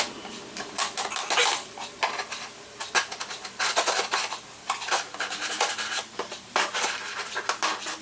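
A knife cutting the plastic seal around a cardboard box: a run of irregular scrapes, ticks and crackles as the blade is dragged along the box's edges.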